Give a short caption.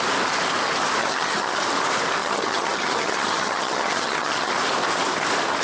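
A large congregation applauding steadily: dense, sustained clapping from many hands.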